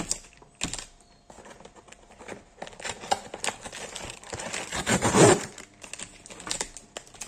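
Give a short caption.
A cardboard mailer box being torn open by hand.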